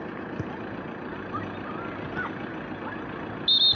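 Referee's pea whistle blown in two quick sharp blasts about three and a half seconds in, the loudest sound here, over a steady background hiss of open air and faint shouts from players.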